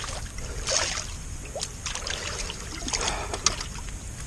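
Water splashing and lapping at a rocky shoreline, with a few short splashes about a second in and again near the end, over a low steady rumble.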